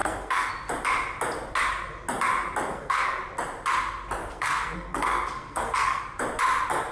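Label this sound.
table tennis ball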